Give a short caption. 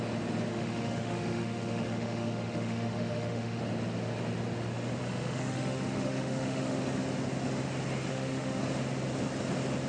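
Light aircraft's piston engine and propeller droning steadily in the cabin on final approach.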